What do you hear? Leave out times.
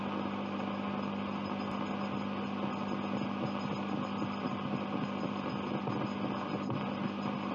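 Steady hum and hiss from a Graflex 16 mm film projector running blank leader.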